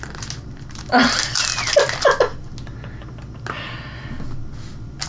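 Foil trading-card pack crinkling as it is handled and opened, with a burst of loud crackles about a second in and a softer rustle near the middle.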